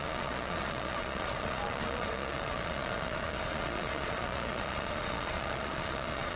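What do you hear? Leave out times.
Steady, unbroken roar of a flame torch firing a jet of fire and sparks up into a tree to burn out a hornet nest.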